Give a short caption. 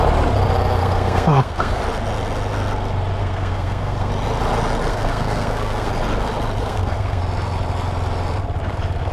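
KTM 250 Adventure's single-cylinder engine running steadily as the motorcycle is ridden along a dirt trail.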